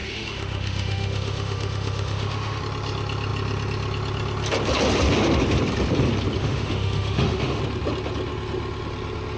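Tractor diesel engine running steadily while its front-loader bucket tips a load of soil and broken bricks into a trolley, with a loud rattling clatter of bricks about four and a half seconds in. The engine swells louder for a moment near the end.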